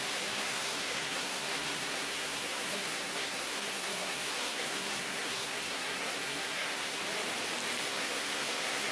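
Small waterfall: water falling in thin streams down a mossy rock face, making a steady, even hiss.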